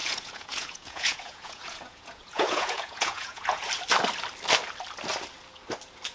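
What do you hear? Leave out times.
Hands splashing and squelching in shallow water and wet mud.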